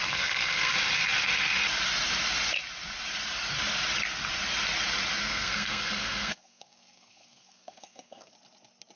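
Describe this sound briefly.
Minced garlic and shrimp sizzling in hot oil in a ceramic-coated wok while being stirred.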